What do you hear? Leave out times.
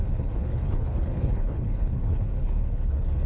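Inside the cabin of a 2014 Suzuki Karimun Wagon R cruising at about 100 km/h: a steady low drone from its small three-cylinder engine, with tyre and wind noise, holding even throughout.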